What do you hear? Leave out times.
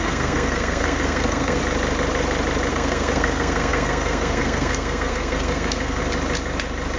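Peugeot 407 1.6 HDi diesel engine idling steadily while it runs on injector cleaner fed straight into its fuel circuit from a bottle; the owner feels it starting to run smoother.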